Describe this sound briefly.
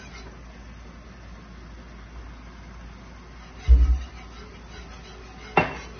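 Metal wire whisk stirring gravy in a cast iron skillet, scraping and clinking against the pan.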